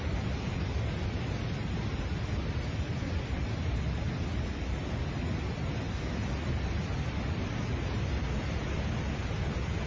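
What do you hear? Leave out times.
Floodwater torrent rushing over a rock ledge: a loud, steady, unbroken rush of fast-moving water.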